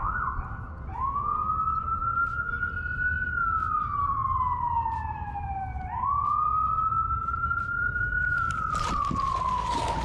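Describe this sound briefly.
Emergency vehicle siren cycling through slow wail sweeps, each rising quickly and falling slowly.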